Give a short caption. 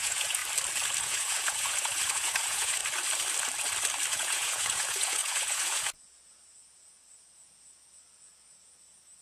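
Running water trickling and splashing steadily into a small pond.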